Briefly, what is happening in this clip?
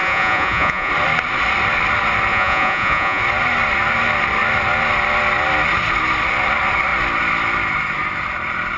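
Dirt bike engine heard from on board, revs rising and falling with the throttle as it rides a rough trail.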